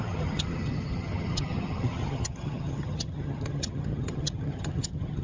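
Wind rumbling on the microphone while a BIC disposable lighter's spark wheel is flicked over and over, giving repeated sharp clicks about two a second: the lighter will not stay lit in the wind.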